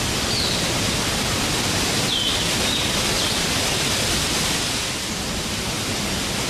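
Steady outdoor hiss with a few short, high, falling bird chirps: one about half a second in, then a louder one and two quieter ones around the middle.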